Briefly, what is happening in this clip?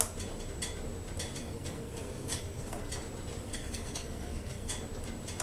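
Wood fire crackling in a closed wood-burning stove: irregular sharp pops and ticks from the burning split logs.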